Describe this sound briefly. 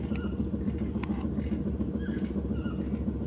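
Boat motor running steadily at low speed, with short high bird chirps and a few light clicks over it.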